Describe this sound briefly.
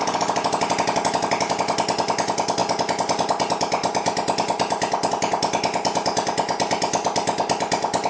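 Honda Ruckus 49cc four-stroke single-cylinder scooter engine running with no exhaust fitted and the airbox removed, a loud rapid popping.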